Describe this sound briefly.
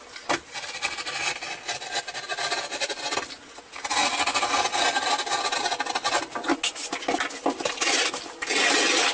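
Hand scoring of a green board drywall panel.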